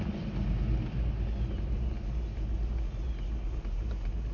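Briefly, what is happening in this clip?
Traxxas TRX-4 RC crawler's electric motor and geared drivetrain whining steadily as the truck crawls slowly over a pile of wood, heard from a camera mounted on the truck.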